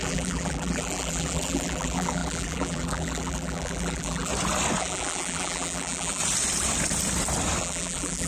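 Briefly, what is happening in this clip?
Seawater lapping and splashing at a rocky seawall as snorkellers swim and kick their fins, over a low steady hum.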